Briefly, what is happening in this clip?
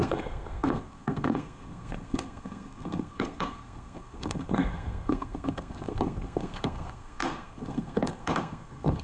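Flathead screwdriver prying and scraping at a dirt-packed plastic push-pin clip in a car's plastic wheel-well liner: irregular small clicks and scrapes of metal on plastic as the clip is worked loose.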